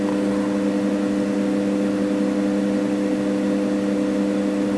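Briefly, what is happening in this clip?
A steady electrical hum made of a few fixed low tones over a faint hiss, unchanging throughout.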